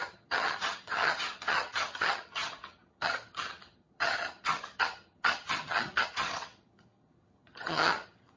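Plastic Pampered Chef manual food processor being worked by hand, its push handle and parts giving quick rasping clicks, about three a second. They stop about six and a half seconds in, and one louder rasp follows a second later.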